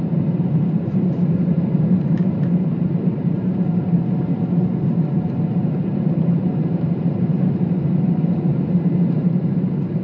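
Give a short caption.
Steady cabin noise of a Boeing 777-300ER on approach with its flaps extended, heard beside the wing: a low, even drone of the GE90 engines and the rush of air, with faint steady tones above it.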